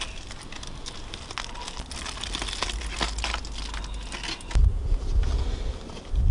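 Aluminium foil crinkling as a sandwich is unwrapped, a run of small sharp crackles. Two low thumps come near the end.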